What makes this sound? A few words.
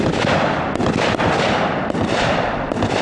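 firework cake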